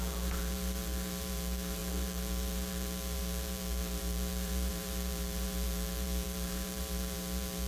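Steady electrical mains hum from the church sound system and microphone, with a sharp click just at the start and a fainter one about half a second in.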